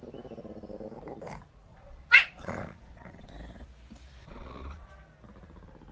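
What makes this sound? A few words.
cat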